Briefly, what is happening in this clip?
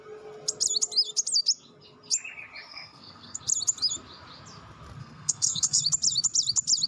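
Brown-throated sunbird (kolibri muncang) singing in repeated bursts of very fast, tight rolling trills, high-pitched, about seven bursts with short gaps between them.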